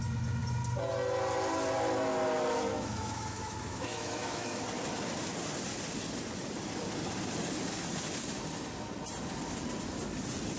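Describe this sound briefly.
Union Pacific freight locomotive 5268 sounds its horn in several blasts.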